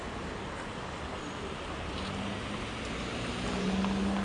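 City street traffic noise, with a motor vehicle's steady low engine hum growing louder from about halfway through and peaking near the end as it passes close.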